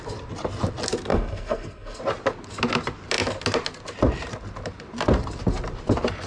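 Irregular knocks, clicks and rattles of hands moving parts, wires and a mounting plate inside a carbon-fibre RC boat hull, with a few sharper knocks standing out.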